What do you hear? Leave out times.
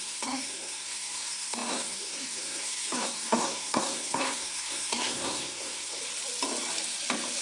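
Rice vermicelli and sliced sausages frying and sizzling in a small black frying pan while a spatula stirs them, scraping and tapping against the pan.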